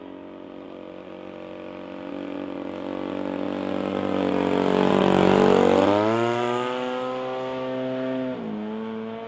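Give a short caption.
20cc RCGF two-stroke gasoline engine and propeller of a Seagull Decathlon 120 radio-controlled model plane in flight.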